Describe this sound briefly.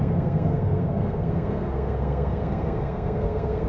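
Kenworth W900L semi truck's diesel engine running steadily at highway speed with road noise, the drone swelling and easing a little over the stretch.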